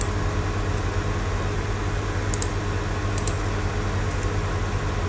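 Four short, sharp double clicks of a computer mouse over a steady electrical hum and hiss.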